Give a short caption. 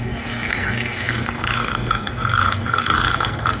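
Handheld battery-powered milk frother churning milk and flan powder in a glass measuring cup, with a gurgling whir, not very loud.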